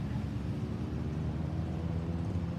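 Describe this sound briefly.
Steady low rumble of a Boeing 737-800's CFM56 jet engines as the airliner flies over on its climb-out.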